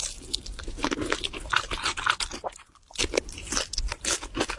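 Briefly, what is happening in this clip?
Close-up crunching and chewing of crispy fried chicken, dense crackly bites nearly throughout.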